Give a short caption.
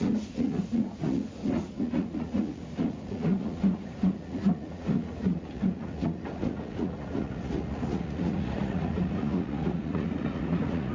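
Two steam locomotives, an S&DJR 7F 2-8-0 and a BR Standard Class 5 4-6-0, double-heading a train away from a stand.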